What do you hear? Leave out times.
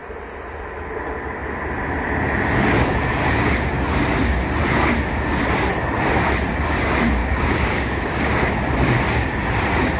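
ICE high-speed electric train approaching and passing at speed.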